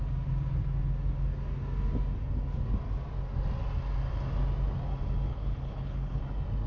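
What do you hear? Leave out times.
A diesel engine idling steadily, a low even drone that does not change.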